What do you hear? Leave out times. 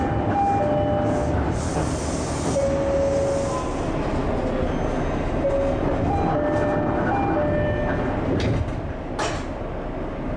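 Odakyu 5000 series electric train heard from inside the passenger car, running with steady wheel and rail noise.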